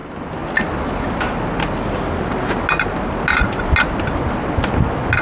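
A scattering of short, sharp metallic clinks as a brush cutter's steel blade and a wrench are handled at the blade's mounting head, about seven knocks at irregular intervals.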